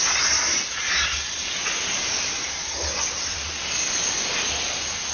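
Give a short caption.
High-pressure steam jet from a diesel-heated steam cleaner's gun hissing steadily, delivering a very large volume of steam.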